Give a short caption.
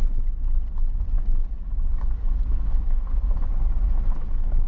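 Vehicle driving on a dirt road.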